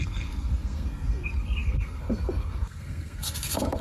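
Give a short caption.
A rooster crowing.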